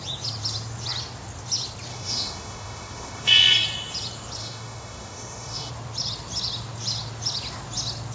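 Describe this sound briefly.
Small birds chirping outdoors, a steady stream of short, high chirps.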